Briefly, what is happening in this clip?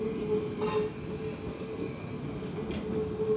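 Electric multiple-unit passenger train passing at close range over a street level crossing: a steady rumble of wheels and running gear under a constant humming tone, with a few sharp clanks as the wheels cross the crossing's rails.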